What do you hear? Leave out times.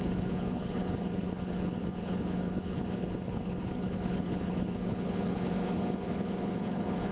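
DJI Phantom 2 quadcopter's four motors and propellers, heard from the camera on the drone itself.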